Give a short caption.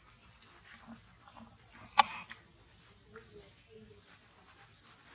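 A steady, high-pitched chorus of insects in the surrounding forest.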